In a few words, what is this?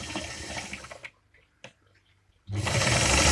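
sewing machine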